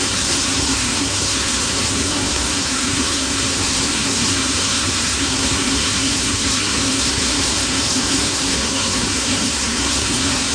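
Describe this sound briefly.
Cobbler's shoe-finishing machine running steadily, its motor and sanding drums giving an even whir, as a shoe's heel and leather sole edge are sanded against the spinning drum.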